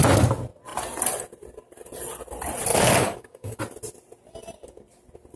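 Gloved hand brushing across a wooden board, two loud swishes about three seconds apart with a few lighter rubs between.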